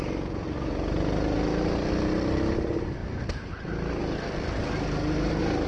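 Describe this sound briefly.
Go-kart engine revving up and down as it is driven through the corners of the track.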